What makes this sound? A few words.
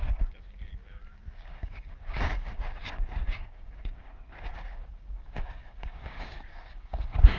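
water splashing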